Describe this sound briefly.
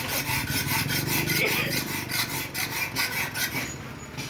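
Hand file rasping back and forth across the steel blade of a newly forged knife in quick, steady strokes, filing the blade's edge.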